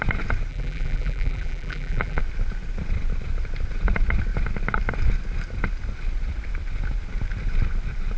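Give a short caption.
Mountain bike riding down a rough dirt singletrack: a steady low rumble of wind on the microphone and tyres on the ground, with frequent sharp rattles and knocks from the bike jolting over bumps.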